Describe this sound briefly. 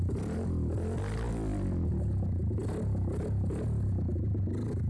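Pit bike's single-cylinder four-stroke engine running through an aftermarket performance exhaust, heard loud and close at the pipe's outlet. The engine holds a steady note.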